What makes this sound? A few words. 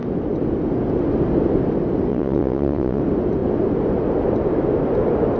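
rumble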